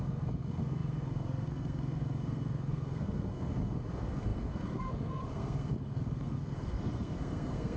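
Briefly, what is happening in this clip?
Royal Enfield Classic 350's single-cylinder engine running steadily under the rider, with wind and traffic noise.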